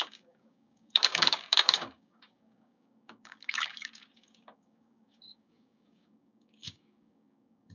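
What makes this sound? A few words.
pebbles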